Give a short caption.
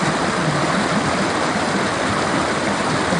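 Waterfall running: a steady, even rush of falling water.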